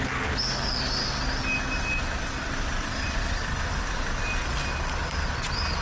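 Red camper pickup's engine running as it drives slowly off along a paved street, with a steady low rumble of traffic and street noise. A few short, high beeps sound in the middle.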